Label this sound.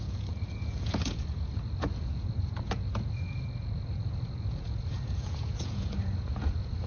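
insect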